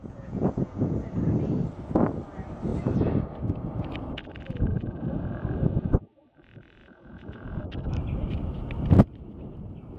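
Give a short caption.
First Great Western High Speed Train's Mk3 coaches rolling slowly past into the platform.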